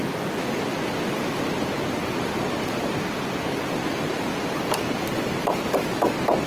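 A stream rushing steadily, and near the end about five sharp clicks in quick succession from pliers twisting and snipping the steel wire that binds the log crosspieces.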